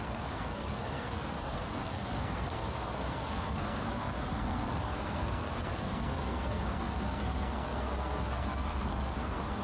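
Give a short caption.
Heavy rain falling steadily, an even hiss of rain on wet ground and surfaces.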